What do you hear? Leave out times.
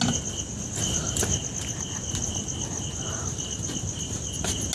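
Curry bubbling at the boil in a kadai over a wood fire.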